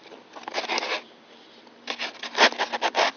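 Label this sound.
cutlery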